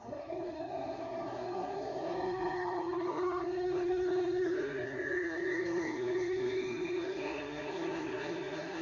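Homemade CNC machine's spindle spinning up: a whine rising smoothly in pitch for about eight seconds and levelling off near the end, over a steady machine hum that starts suddenly.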